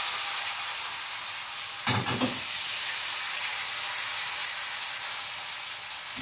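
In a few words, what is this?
frying pan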